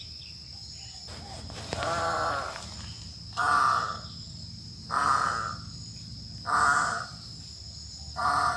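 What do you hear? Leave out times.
Great Egret calling.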